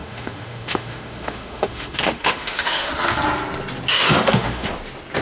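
A house's storm door being unlatched, opened and walked through: a few sharp clicks from the latch and handle, then a rushing, rattling stretch as it swings, and louder knocks with footsteps near the end.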